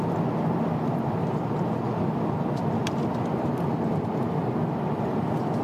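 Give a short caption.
Airliner cabin noise in flight: a steady low rush of engines and airflow, with a few faint clicks.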